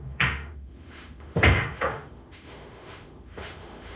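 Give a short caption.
Pool balls and cue knocking on the table: several sharp clacks.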